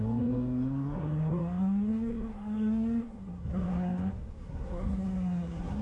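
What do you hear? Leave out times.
Peugeot 205 GTi6 rally car's engine heard from inside the cabin at full stage pace, its pitch climbing and falling again and again as it is driven through the gears and lifted for corners.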